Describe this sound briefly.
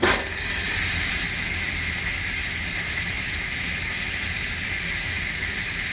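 Instant Pot Lux electric pressure cooker venting steam through its release valve after cooking, a quick release of the built-up pressure. A short hiss comes as the valve is turned.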